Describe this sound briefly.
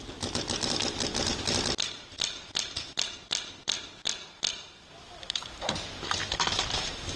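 Paintball markers firing: a scatter of sharp pops.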